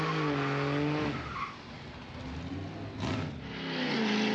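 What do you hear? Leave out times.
Pickup truck doing a burnout: the engine is revved and held high with the tires spinning.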